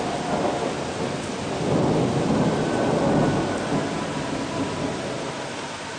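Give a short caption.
Heavy summer downpour falling steadily.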